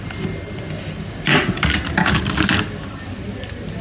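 One sharp click about one and a half seconds in, then about a second of lighter, irregular clicks and rattles: plastic drawing supplies being handled.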